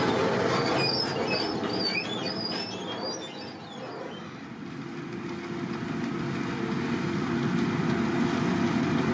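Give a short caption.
A tractor with a tipping trailer passing close.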